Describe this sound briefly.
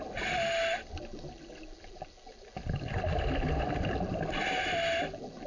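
Scuba breathing heard underwater through a regulator.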